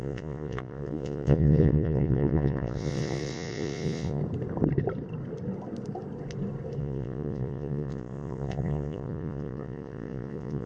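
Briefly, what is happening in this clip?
Scuba diver breathing through a regulator underwater.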